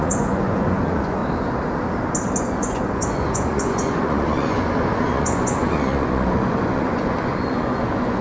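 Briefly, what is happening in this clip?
Small birds chirping in short, repeated high calls.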